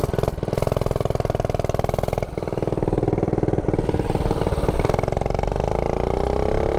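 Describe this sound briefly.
Mega Moto mini bike's small single-cylinder engine with a stage one exhaust, running under throttle while being ridden.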